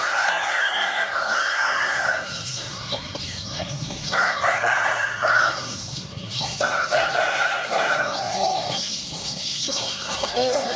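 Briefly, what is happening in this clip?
Fighting roosters crowing again and again.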